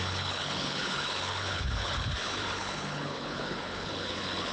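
A small motor running steadily, a hum with hiss, with two low thumps about two seconds in.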